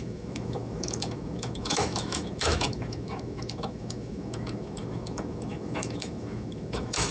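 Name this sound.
knitting machine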